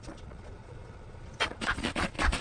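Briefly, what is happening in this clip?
A kitchen knife chopping on a wooden cutting board in two quick runs of taps, with scraping and knocks of bowls and utensils being handled in between.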